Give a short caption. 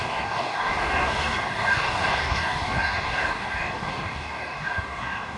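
A long passenger train's stainless-steel carriages rolling past: a steady rumble of wheels on rail.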